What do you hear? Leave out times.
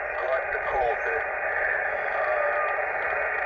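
Yaesu FT-857 transceiver's speaker playing a single-sideband voice signal on the 20-metre band, thin and narrow-sounding over steady hiss.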